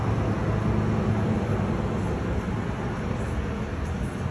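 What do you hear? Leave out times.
City street traffic.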